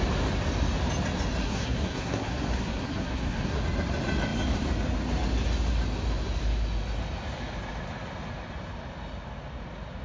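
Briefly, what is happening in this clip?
Freight train cars, tank cars and covered hoppers, rolling past close by with a continuous rumble, clickety-clack of wheels and a faint high wheel squeal.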